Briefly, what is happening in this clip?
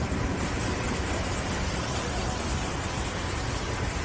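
Steady din of engines and machinery running, with a faint steady whine, and people talking in the background.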